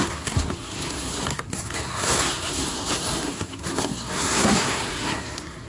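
Rustling and crinkling of a plastic bag and folded nylon fabric being handled, with scattered small clicks and knocks.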